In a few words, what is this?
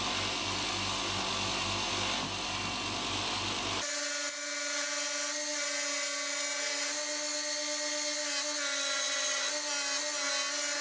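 bench grinder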